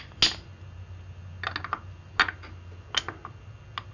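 Wooden printer's furniture and type blocks being set into a chase, clacking and knocking against each other and the frame in a string of sharp, uneven knocks. The loudest comes about half a second in.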